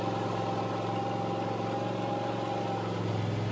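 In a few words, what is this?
mower engine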